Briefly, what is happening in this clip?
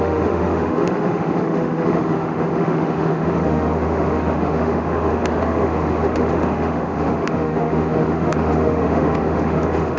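Volvo Olympian double-decker bus at speed, heard from inside the cabin: its diesel engine drones steadily over road noise, with small rattles from the body.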